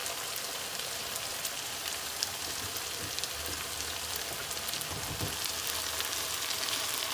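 Stuffed brinjal curry sizzling in oil in a pan on the stove: a steady sizzle with scattered small pops.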